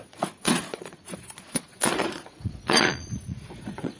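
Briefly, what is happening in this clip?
Small hammer tapping on a nail against thin plastic trays.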